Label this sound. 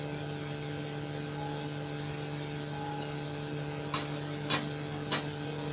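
electrical hum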